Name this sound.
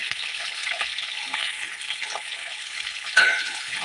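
frying food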